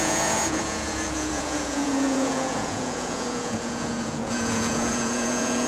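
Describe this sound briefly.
Triumph TR6 straight-six race engine running hard in the cabin.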